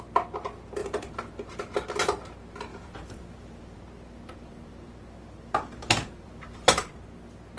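A run of light taps and clicks as egg yolks are poured and tapped out of a small glass bowl into a stand mixer's metal bowl. A quiet spell follows, then three sharper knocks near the end.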